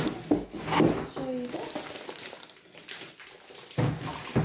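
Thin plastic packaging bags crinkling and rustling as plastic-wrapped toy house pieces are handled and pulled from their box. There are a couple of soft thumps about four seconds in as pieces are set down on the table.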